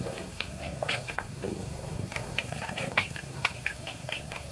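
Domestic cat purring faintly, a low steady rumble, while kneading; many light scratchy ticks come through, typical of claws catching on the cloth beneath its paws.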